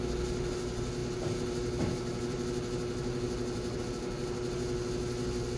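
Steady machine hum with a constant tone, and one faint tick about one and a half seconds in.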